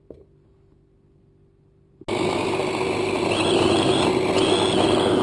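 Kenwood electric mini chopper's motor running, chopping bread, cheese and cold butter into a paste. After two light taps near the start, the motor starts suddenly about two seconds in and runs loud and steady, with a high whine.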